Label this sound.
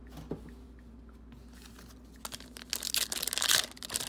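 card pack wrapper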